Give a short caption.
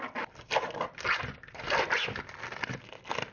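Thin plastic string-cheese wrappers crinkling and tearing as they are peeled off the cheese sticks, in irregular bursts, with a plastic zip-top bag rustling.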